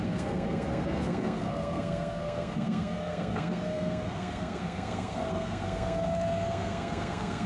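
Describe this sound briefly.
Mitsubishi GTO-VVVF inverter and traction motors of a Keikyu 600 series train whining, the tones climbing slowly in pitch as the train accelerates away from a station, over steady running rumble.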